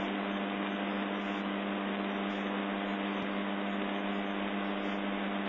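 Homebuilt CoreXY 3D printer running mid-print, heard as a faint, steady hum that does not change.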